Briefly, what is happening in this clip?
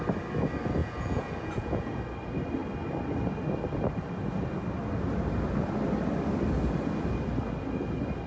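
NJ Transit electric multiple-unit commuter train running past close by.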